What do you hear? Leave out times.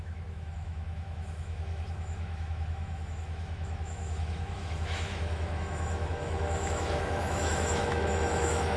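Several diesel locomotives hauling a long freight train.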